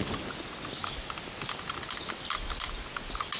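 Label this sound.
clicks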